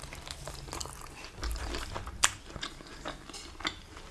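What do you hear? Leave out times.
A person biting into a Yorkshire pudding filled with mashed potato and sausage and chewing it: quiet wet mouth clicks and soft crunches.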